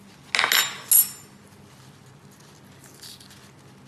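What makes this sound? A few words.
fork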